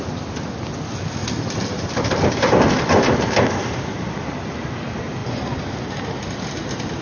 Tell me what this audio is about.
Sound effects > Natural elements and explosions
Skywalk bridge at Sequoia Park Zoo in Eureka, California, creaking, closer... and farther... and farther.